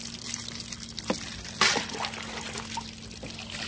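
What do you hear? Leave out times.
Water trickling and dripping as a plucked chicken is rinsed on a plastic table.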